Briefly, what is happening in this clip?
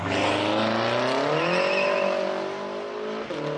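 Tuned 800 hp BMW M5 F10 twin-turbo V8 on straight pipes, accelerating hard several times. The engine note climbs steeply and drops back at each upshift, with sharp cracks at some of the shifts.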